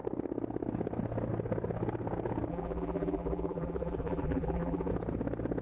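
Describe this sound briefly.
Military helicopter flying low, its rotor and engines running steadily and loudly throughout.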